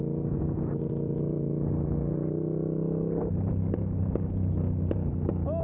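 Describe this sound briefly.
Sport motorcycle engine heard from the rider's seat while riding, its note climbing steadily as it accelerates.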